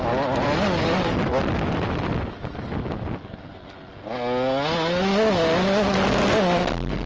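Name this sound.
motorcycle engine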